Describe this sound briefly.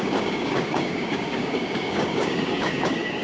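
Long Island Rail Road electric multiple-unit train passing close through an interlocking, its wheels clicking over rail joints and switches.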